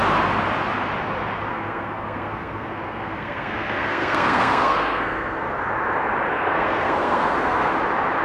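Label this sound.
jet engine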